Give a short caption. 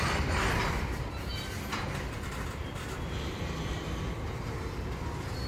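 Freight train of tank cars rolling slowly past in reverse: a steady low rumble of steel wheels on rail, swelling now and then. Brief faint high squeals come from the wheels, and a single sharp click sounds late on.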